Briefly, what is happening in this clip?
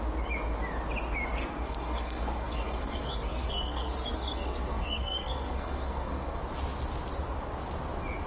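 Forest songbirds singing in two runs of quick chirping notes with a pause between, over a steady low rumble and a few light knocks from the handheld microphone.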